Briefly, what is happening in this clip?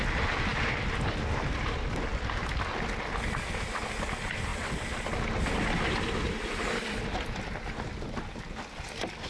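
Mountain bike being ridden on a rough dirt trail: wind rumbling on the camera microphone, with tyre noise and many small clicks and rattles from the bike.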